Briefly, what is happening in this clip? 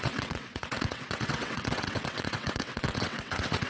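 A long string of firecrackers going off in rapid, continuous pops.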